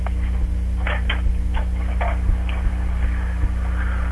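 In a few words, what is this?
hum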